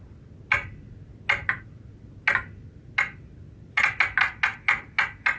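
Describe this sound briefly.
Class 07 shunter DCC sound file played through the model's small speaker.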